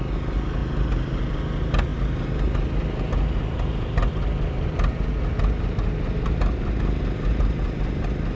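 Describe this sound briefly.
Antique tractor engines running.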